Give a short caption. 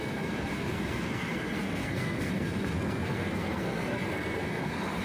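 Open freight wagons of a passing freight train rolling by at speed: a steady rumble and clatter of wheels on the rails, with a faint high ringing.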